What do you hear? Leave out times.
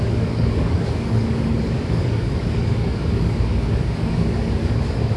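Hankyu Takarazuka Line commuter train running between stations, heard from inside the car: a steady rumble of wheels on rail with a low hum.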